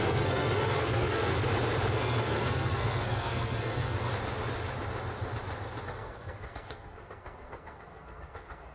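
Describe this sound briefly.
Keisei electric train running past, its wheels clattering over the rail joints, the sound fading steadily as it moves away.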